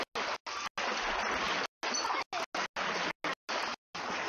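Small lake waves washing and lapping at a sandy shore, heard as a steady rushing noise. The sound cuts out completely many times, in short gaps about every half second: dropouts in the recording.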